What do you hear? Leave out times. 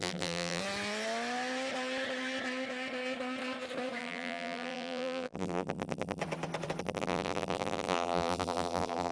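Rally car engine revving hard and climbing in pitch through the gears, dropping back at each gear change. The sound comes in several short cuts.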